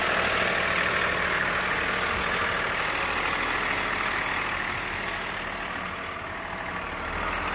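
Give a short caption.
John Deere 3046R compact tractor's three-cylinder diesel engine running steadily while the tractor works.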